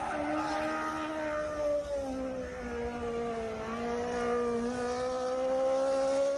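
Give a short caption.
Small race car's engine revving hard through a burnout, its pitch swooping up and down in quick repeated surges as the car spins donuts.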